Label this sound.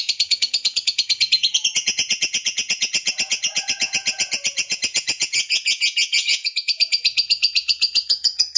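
lovebird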